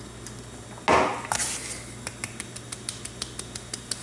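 An empty glass shot glass set down with one sharp knock about a second in, followed by faint quick ticking.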